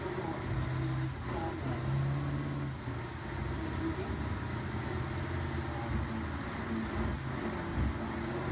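Scania truck's diesel engine held at high revs during a burnout, the rear drive wheels spinning on the wet track; the engine note rises and falls a little as the throttle is worked.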